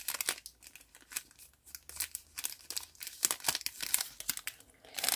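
Clear plastic packaging sleeve crinkling and rustling in the hands as a magnet card is worked back into it, in irregular short crackles.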